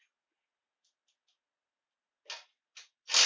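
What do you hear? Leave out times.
Cordless impact driver run in short bursts, backing out bolts.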